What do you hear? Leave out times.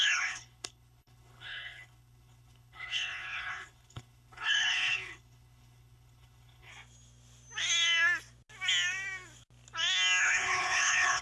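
Domestic cat meowing over and over: a string of about fifteen meows, some short and several long and drawn out, with wavering pitch. A steady low electrical hum runs underneath.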